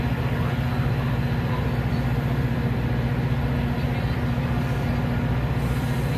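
Metra commuter train standing at the platform with a steady low mechanical drone. The sliding doors of a Nippon-Sharyo bilevel coach close partway through, with a faint hiss near the end.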